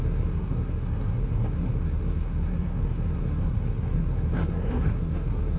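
Kenworth T370 tractor's PACCAR diesel engine idling steadily, a low drone heard from inside the cab with the truck parked.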